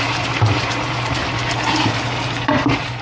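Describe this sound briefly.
Chicken pieces, tomatoes and spices sizzling in oil in a pot while a wooden spoon stirs them, with a few short knocks of the spoon against the pot.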